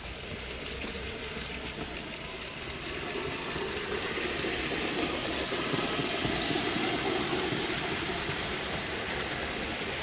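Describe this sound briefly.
Model train running on the layout's track: a steady noise of small wheels on rail and the locomotive's motor.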